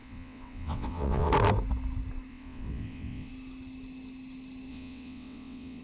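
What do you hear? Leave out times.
Wind buffeting the helicopter-mounted camera's microphone over a steady low hum of constant pitch.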